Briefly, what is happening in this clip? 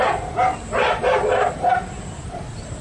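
Recorded dogs barking, played back through a phone's small speaker.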